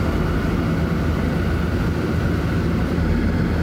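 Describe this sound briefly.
Steady low engine drone and road noise of a motor vehicle on the move, with an unchanging hum throughout.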